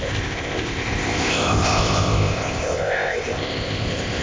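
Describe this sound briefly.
A vehicle engine running with a steady low rumble, with faint voices talking now and then.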